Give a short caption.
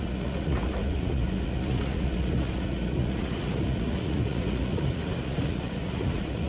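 Hurricane-force wind and rain: a steady low rumble of wind buffeting the microphone, with frequent gusty peaks.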